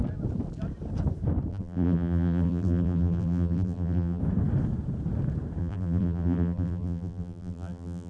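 Wind buffeting the microphone outdoors, a low, irregular rumble.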